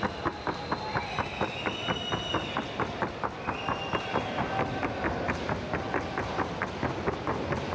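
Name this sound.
horse hooves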